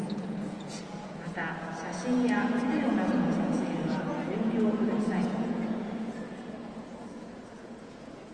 capella sistina, sistine chapel, sixtinsche kapelle